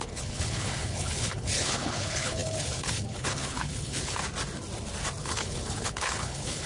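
Wet, gritty concrete crumbled by hand into a tub of water: grains crunch and grind between the fingers and patter and splash into the water, with sharp crackles every second or so.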